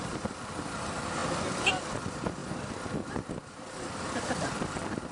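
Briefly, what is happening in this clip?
Motorcycle riding along a road: steady engine running mixed with wind and road noise.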